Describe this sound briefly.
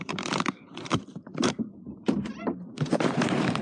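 Rustling and scraping with scattered clicks and knocks: a person shifting among things in a closet, with the recording device being handled.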